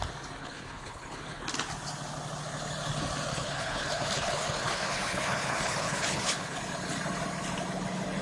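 Fire rescue truck's diesel engine idling steadily, getting louder about two and a half seconds in.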